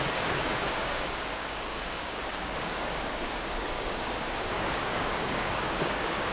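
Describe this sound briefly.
Sea surf washing on a rocky shore: a steady hiss of waves that slowly swells and eases.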